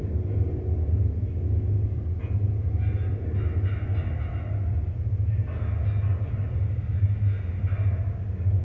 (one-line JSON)
{"title": "Fishermans Bothy Isle of Mull, UK - Wire Fence", "date": "2019-11-14 15:44:00", "description": "A wire fence surrounding a small field next to where I was staying. As the wind blew, small stalks of grass and bracken 'played' the wires of the fence and the mics picked up the\nsound of the wind as an overlay to the whole performance. JRF contact mics into a Sony M10", "latitude": "56.38", "longitude": "-6.06", "altitude": "2", "timezone": "Europe/London"}